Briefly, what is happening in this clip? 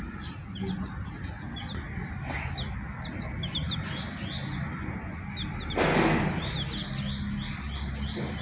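Baby chicks peeping: many short, high chirps in quick runs over a steady low hum.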